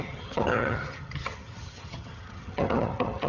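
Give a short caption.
A lectern-mounted gooseneck microphone being bumped and handled.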